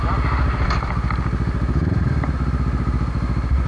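Off-road engine idling with a steady low pulse, blipped once briefly about two seconds in. A few light clicks come about a second in.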